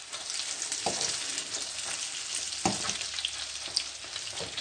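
Cheese sticks sizzling steadily as they fry in hot oil in a nonstick frying pan, with a couple of sharp clicks of metal forks against the pan as the sticks are turned.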